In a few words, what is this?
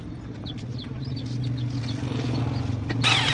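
impact wrench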